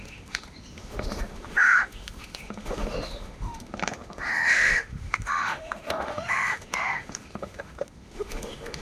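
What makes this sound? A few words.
crow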